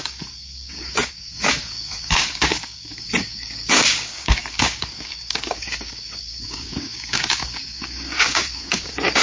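Pole-mounted harvesting sickle hacking at the frond bases and fruit-bunch stalk of an oil palm: a string of sharp, irregular chops and crunches.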